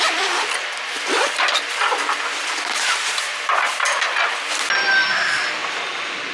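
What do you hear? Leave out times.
Irregular knocks and clicks.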